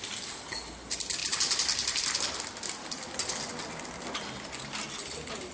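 Aerosol spray-paint can being shaken, its mixing ball rattling in a rapid run of clicks, loudest for a couple of seconds and then fainter.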